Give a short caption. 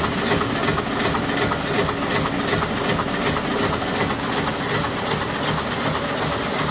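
Buhrs ITM W+D BB600 servo-driven envelope inserting machine running, its feeders and inserting section cycling with a fast, even mechanical clatter.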